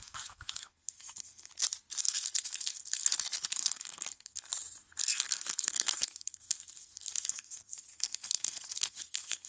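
Foil wrapper of a baseball card pack crinkling and tearing as it is opened by hand, in bursts with a short break about halfway through.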